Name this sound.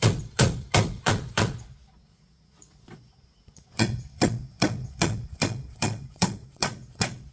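hammer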